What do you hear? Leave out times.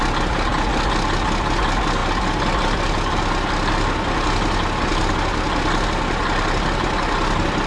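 Heavy truck diesel engine, freshly swapped into a Ford cabover, cranking steadily on the starter.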